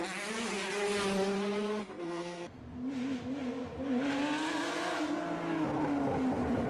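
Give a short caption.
Rally car engines at full throttle on a stage, the revs rising and dropping again and again through gear changes as the cars pass. Several short passes are cut together.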